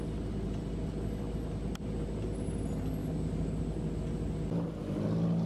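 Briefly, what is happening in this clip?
Off-road 4x4 engines running and revving under load, the pitch rising and falling.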